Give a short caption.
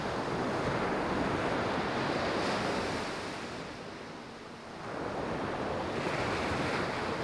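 Ocean surf.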